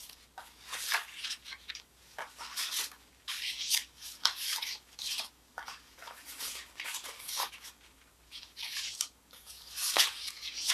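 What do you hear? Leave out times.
Printed photographs rustling and crinkling as hands pick them up, bend them and lay them out on a sheet of cardboard, in short irregular bursts.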